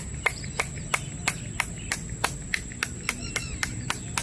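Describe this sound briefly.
One person clapping hands with the palms spread wide for a loud clap.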